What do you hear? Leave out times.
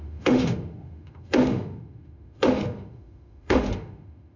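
Hammer blows riveting a truck chassis frame.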